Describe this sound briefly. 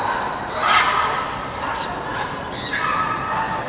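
Dogs whining in high-pitched, wavering tones that come and go.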